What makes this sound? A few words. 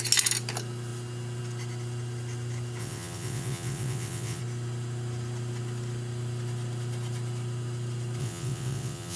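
scissors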